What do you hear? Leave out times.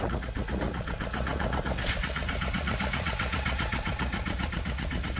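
A fishing boat's engine running steadily at idle with a rapid, even beat.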